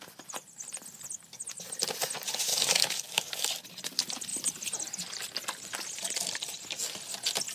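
High-pitched peeping from a brood of broiler chicks, over many quick clicks, taps and rustles of straw and handling in the brooder.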